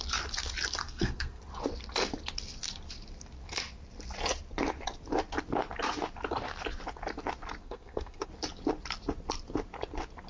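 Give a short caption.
Mouth-close eating sounds of raw marinated shrimp being sucked from the shell and chewed: wet slurps and a quick, irregular run of sharp lip and tongue clicks and smacks.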